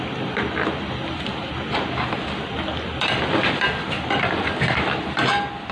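Metal spatula stirring in a wok of crab simmering in coconut-milk gravy, with scattered clicks and knocks of metal against the pan. The knocks grow busier from about two and a half seconds in, with one sharp knock near the end standing out.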